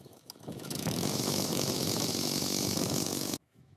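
Cub Cadet wheeled string trimmer's small engine running with the line cutting grass. It grows loud about a second in and cuts off suddenly near the end.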